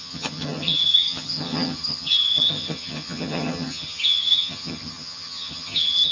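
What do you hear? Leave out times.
Insects trilling steadily.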